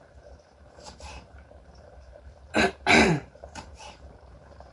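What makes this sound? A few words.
throat clearing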